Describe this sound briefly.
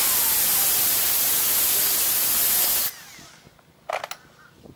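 Power drill with a hole saw cutting through a fibreglass hull to enlarge a through-hull hole.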